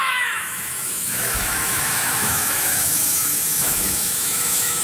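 A steady high hiss from a dark-ride special effect that lasts about five seconds and fades near the end.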